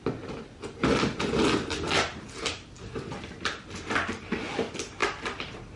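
A knife cutting along the taped top seam of a cardboard box: a run of irregular scraping strokes and taps on the cardboard, with the box flap starting to lift near the end.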